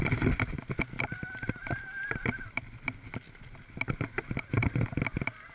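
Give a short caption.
Mountain bike rattling and clattering over a rough dirt trail: dense, irregular knocks and low thumps as the wheels hit bumps.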